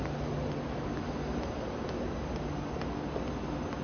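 Steady hum with a low drone from a KTX high-speed train standing at the platform, its onboard equipment running. Faint scattered clicks of footsteps on the paving.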